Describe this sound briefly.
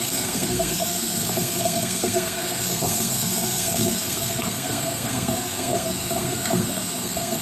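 Tap water running steadily from a faucet, its stream pouring into water in a basin.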